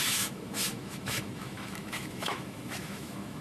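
Hands rubbing and pressing on a Lenovo IdeaPad 3 laptop's plastic bottom cover to seat it: a rubbing swish at the start, a few soft knocks, then one sharp click about two seconds in.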